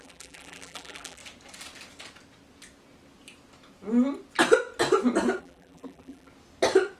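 Plastic snack wrapper crinkling as a packet of candy is opened, then, about four seconds in, a short fit of coughing with one more cough near the end: a reaction to very sour, fizzy strawberry candy straws.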